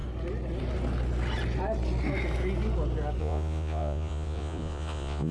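Low, steady drone of a sportfishing boat's machinery, with faint voices of other people on deck in the background.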